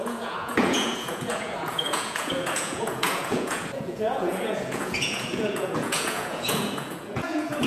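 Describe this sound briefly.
Table tennis rallies: the celluloid ball clicking sharply off the rubber rackets and bouncing on the table in quick series, with people's voices in the room.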